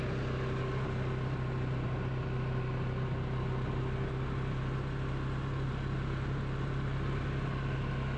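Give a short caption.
Polaris 570 four-wheeler's single-cylinder engine running steadily at an even speed while the ATV is ridden along a trail.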